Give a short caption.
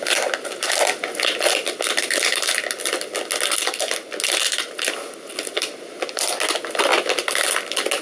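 Packaging of new laptop memory modules being handled and pulled open: irregular crackling and rustling in clusters.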